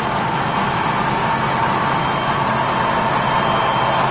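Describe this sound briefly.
Steady, even mechanical rumble and hum from model railroad diesel locomotives running on the layout, with no distinct knocks or horn blasts.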